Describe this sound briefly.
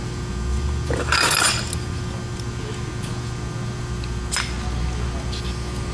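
Small metal automatic-transmission parts being handled on a workbench.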